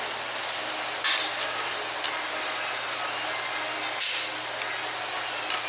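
Bus air brakes hissing twice in short sharp bursts, one about a second in and a louder one about four seconds in that fades quickly, over steady outdoor background noise.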